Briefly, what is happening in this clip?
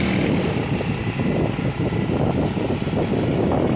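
Motorcycle running along a road, its engine mixed with wind rumbling on the phone's microphone while riding.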